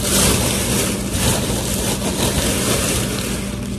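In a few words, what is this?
packaging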